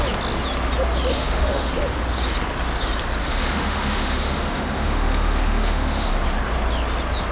Soundscapes > Nature
Calm subberbs, Poland. Zoom H5 Studio doesn't have dedicated windscreen yet so it's not the best recording but it has some good moments. You can find some airplane here (#3:30) or fast motorbike in distant (from #12:55 to #14:32)